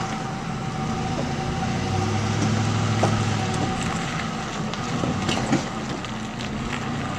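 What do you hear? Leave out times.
Ford F-150 pickup crawling over rocks at low speed: its engine runs with a low note that swells and eases with the throttle, while its all-terrain tyres crunch over loose stones with scattered clicks and pops.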